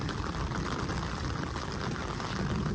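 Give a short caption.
Steady rain falling on a wet paved street and puddles: an even hiss with a low rumble underneath.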